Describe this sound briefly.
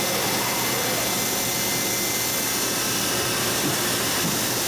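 Sharnoa HPM-30 CNC vertical machining center running under power with a steady whirring noise while its T-slot table traverses back and forth.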